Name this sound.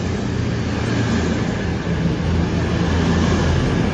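diesel train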